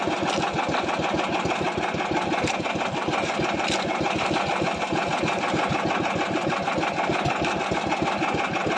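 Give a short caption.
Small boat engine running steadily at an even speed.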